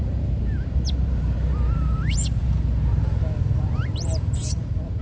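Baby long-tailed macaque's high, squeaky calls: several short cries that sweep upward in pitch, the longest about halfway through, over a steady low rumble.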